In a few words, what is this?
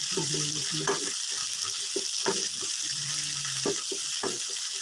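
frying food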